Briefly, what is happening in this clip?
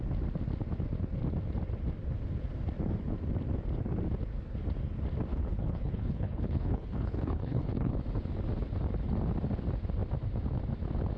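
Steady, loud wind noise battering an action camera's microphone on a moving adventure motorcycle, with the bike's running and road noise mixed in underneath.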